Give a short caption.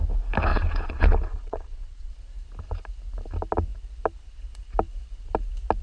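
Footsteps on a narrow dirt forest trail.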